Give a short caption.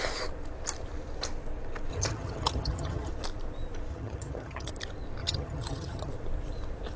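A person chewing and biting mouthfuls of rice mixed with dal saag and vegetable curry, eaten by hand: a continuous run of close chewing sounds, with a few sharper, louder bites.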